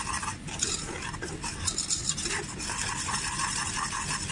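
A spoon stirring thick palm sugar caramel with coconut milk in a metal saucepan on the heat, scraping round the pan.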